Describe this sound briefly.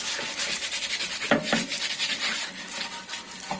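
Sandpaper rubbed by hand over the outside of a wet metal pot.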